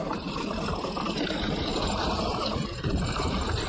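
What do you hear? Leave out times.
Hardtail e-mountain bike rolling fast down a dirt forest trail: a steady rumble of the tyres over dirt and roots.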